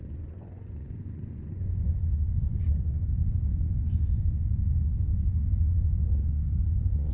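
Wind buffeting the camera microphone: a steady low rumble that dips over the first couple of seconds, then returns to full strength.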